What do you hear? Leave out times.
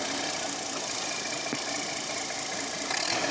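Landini 14500 tractor's diesel engine running steadily under load while pulling a mounted reversible mouldboard plough through stubble, growing louder and fading as it passes.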